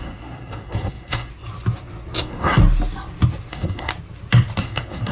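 Scattered light clicks and taps of a folding knife and fingertips on a plastic-wrapped cardboard box as the shrink wrap is cut open.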